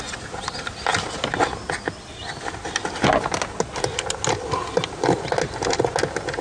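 Fishing gear being rummaged through and handled: scattered clicks, rattles and light knocks, with a few louder knocks about five and a half seconds in.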